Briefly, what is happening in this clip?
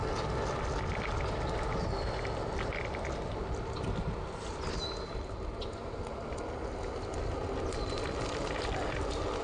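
Wind rushing over the microphone and low road rumble from an UNAGI Model One E350 electric scooter riding at its top speed on asphalt, with a few small clicks and rattles over bumps.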